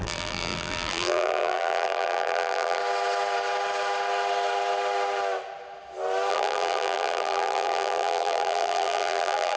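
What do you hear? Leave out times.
Steam locomotive chime whistle sounding a series of blasts: two long ones, a very short toot, a long one (the long-long-short-long of a grade-crossing signal).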